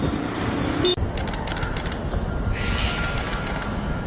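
Steady street traffic noise. After about a second, bursts of rapid sharp clicks come in, with a brief high tone near the end.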